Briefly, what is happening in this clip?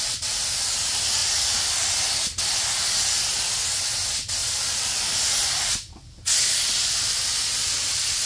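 Compressed-air spray gun hissing steadily as it sprays chrome paint, with quick breaks where the trigger is let off.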